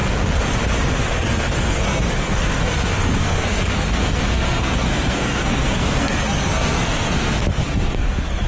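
Steady rush of a fast mountain river running white over rocks, with wind rumbling on the microphone.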